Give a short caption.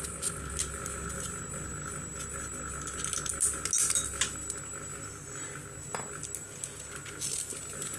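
Sharp clicks and knocks of a hard plastic laser-printer drum unit being handled and fitted, in two short clusters.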